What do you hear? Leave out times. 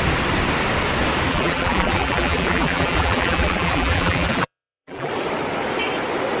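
Flooded mountain river's muddy torrent rushing past, a loud, steady wash of water noise.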